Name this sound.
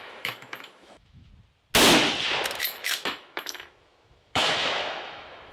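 rifle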